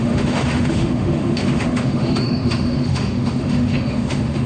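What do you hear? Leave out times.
Inside a moving passenger train carriage: the steady low rumble of wheels on the rails and the running car body, growing gradually quieter, with a few light clicks and rattles.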